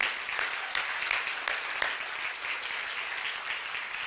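Church congregation applauding. A few loud single claps stand out in the first two seconds, and the applause dies down toward the end.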